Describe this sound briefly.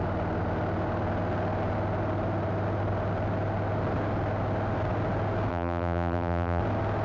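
A vehicle's engine running at cruising speed under heavy wind and road noise.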